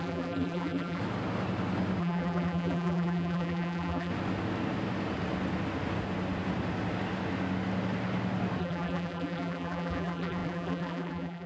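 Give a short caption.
Class 55 Deltic D9016's twin Napier Deltic two-stroke diesel engines running loudly as the locomotive moves slowly away.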